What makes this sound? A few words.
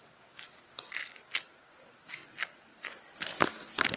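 plastic tape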